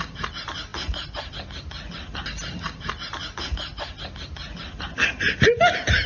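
A cat's paws and claws scuffling and clicking on a wooden floor in quick, irregular taps and scrapes, getting louder and busier near the end.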